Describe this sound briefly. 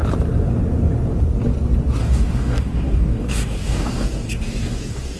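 Steady low road and engine rumble inside the cab of a pickup truck driving slowly.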